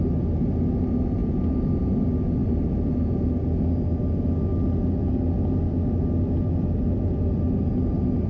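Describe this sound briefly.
Steady cabin noise of a CRJ200 airliner in flight: the low hum of its two rear-mounted GE CF34 turbofans and the rush of air past the fuselage, with a few steady whining tones on top.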